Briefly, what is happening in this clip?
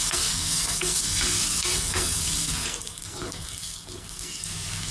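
Sliced shallots, green chilies and bitter gourd frying in oil, sizzling steadily, while a wooden spatula stirs them with frequent sharp clicks and scrapes against the pan.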